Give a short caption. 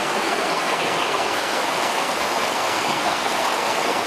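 Shallow rocky stream running over stones and small cascades.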